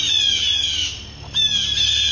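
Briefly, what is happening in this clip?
Blue jays calling in two quick runs of short, falling calls.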